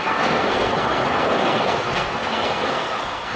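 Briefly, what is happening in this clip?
Container freight train of flat wagons passing close by at speed, a loud, steady rush with wheels clacking over rail joints.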